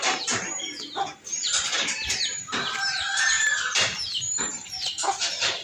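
Birds chirping with many short, swooping high calls, among scattered sharp clicks and knocks.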